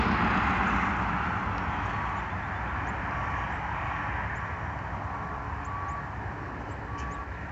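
Hi-rail dump truck on the railroad track, its backup alarm giving a steady series of faint beeps over the louder rumble of the truck running, which slowly fades.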